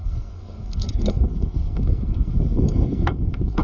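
Sharp metallic clicks and jingling as the pilot's harness and its fittings are handled in the open cockpit, with a steady low rumble underneath.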